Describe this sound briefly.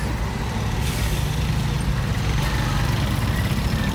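Steady low traffic and engine rumble, heard from inside a car cabin in slow, congested traffic.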